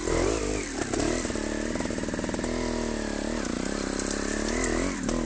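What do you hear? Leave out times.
Trials motorcycle engine revving at close range, the throttle worked on and off so the pitch keeps rising and falling.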